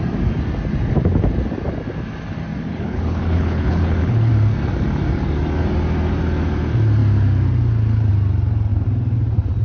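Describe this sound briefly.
Four-wheeler (ATV) engine running while being ridden over rough ground.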